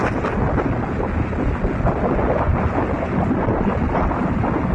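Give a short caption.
Strong wind buffeting the microphone on the open deck of a moving boat, over the steady rush of the boat's wake and whitewater along the hull in choppy sea.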